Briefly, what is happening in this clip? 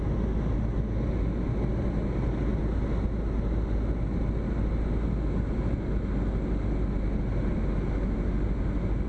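Cabin noise of a light single-engine propeller airplane on final approach: the engine and propeller drone steadily under rushing air.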